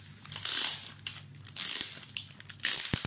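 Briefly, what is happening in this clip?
Clear plastic wrapping on a watercolour paper pad crinkling and tearing as it is pulled off, with paper rustling and sliding as the pad and its sheets are handled.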